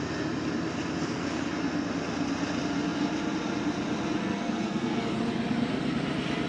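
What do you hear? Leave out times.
Canadian Pacific freight train passing, its GE diesel locomotive running under power with tank cars rolling over the rails, growing steadily louder as it comes closer.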